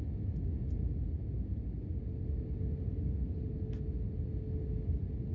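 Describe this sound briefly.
Steady low rumble inside the cabin of an Airbus A320-family jet airliner in flight, from its engines and airflow, with a faint hum that comes and goes.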